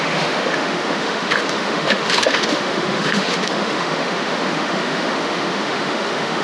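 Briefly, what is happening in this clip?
Mountain stream rushing over rocks, a steady rush.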